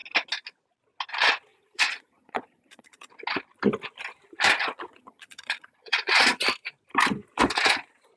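Irregular knocks, clunks and scrapes as hands rummage inside a sailboat's deck locker and handle its hatch lid, separated by short silent gaps. The loudest cluster comes about six and a half to seven and a half seconds in.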